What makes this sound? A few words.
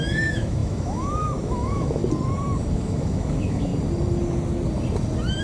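monkey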